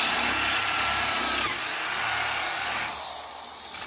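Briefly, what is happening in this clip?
Corded electric drill boring through steel angle bar with a freshly sharpened twist bit, which throws chips as it cuts.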